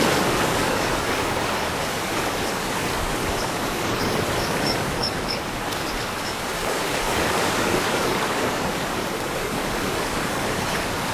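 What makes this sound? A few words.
waves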